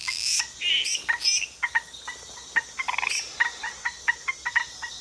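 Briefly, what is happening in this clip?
Chorus of treefrogs, yellow treefrogs among them, calling in dense streams of short rapid notes.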